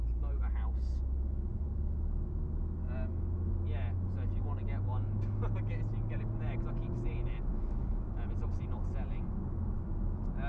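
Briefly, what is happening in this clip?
A MK7 Golf R's turbocharged 2.0-litre four-cylinder engine, heard from inside the cabin over steady road noise. The engine note climbs slowly as the car pulls in gear.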